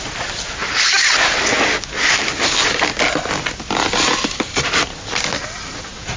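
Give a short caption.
A large sheet of corrugated plastic being bent and folded by hand into a boat pontoon.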